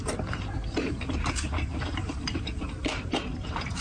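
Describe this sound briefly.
Close-miked eating: chewing and wet mouth sounds from a bite of saucy meatball, with many small clicks and crackles. Chopsticks click and scrape against a ceramic bowl of spicy noodles.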